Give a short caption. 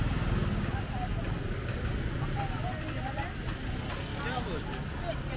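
Busy street ambience: motor scooters and cars running past with a low rumble, under the chatter of people around market stalls.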